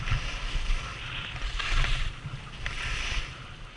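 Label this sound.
skis on snow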